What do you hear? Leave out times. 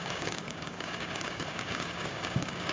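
Fire Hawk firework fountain burning, spraying sparks with a steady rushing hiss and dense, fast crackling.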